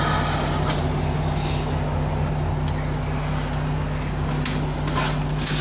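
A steady low electrical hum runs throughout. Over it comes a faint rubbing as masking tape is pressed and smoothed along a thin aluminium strip on a steel bench, and there are a few light clicks near the end.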